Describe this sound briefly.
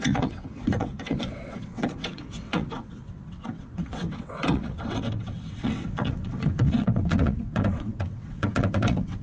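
Irregular metal clicks, taps and scrapes as a small screwdriver and bolt are worked into a hole in a metal lawn mower deck.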